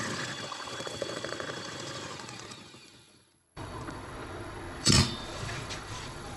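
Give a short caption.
Electric hand mixer running, its beaters churning cake batter in a metal bowl with a steady motor whine.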